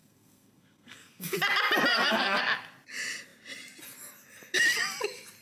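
People laughing: a long, loud laugh starting about one and a half seconds in, then shorter chuckles near the end.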